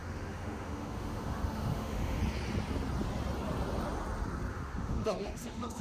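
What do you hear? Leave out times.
Cars and a pickup truck passing close by on a road bridge. Their tyre and engine noise swells and fades several times over a steady low rumble.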